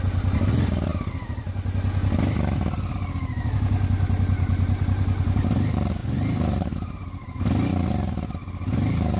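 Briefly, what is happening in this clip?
Honda XRV750 Africa Twin's 750 cc V-twin engine idling, with about a dozen quick throttle blips that rev it up and let it fall back to idle.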